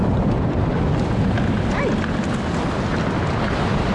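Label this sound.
surf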